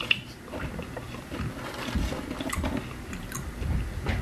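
A person chewing food and biting into a crinkle-cut fry near the end, with scattered small mouth clicks.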